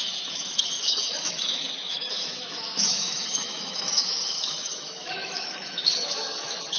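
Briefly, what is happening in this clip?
Basketball shoes squeaking in quick chirps on a gym court.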